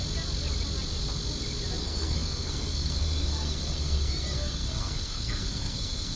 Zhongshan Park, Yilan City - In the Park
In the Park, Cicadas, Traffic Sound, Hot weather
Sony PCM D50+ Soundman OKM II
Yilan City, Yilan County, Taiwan, 5 July 2014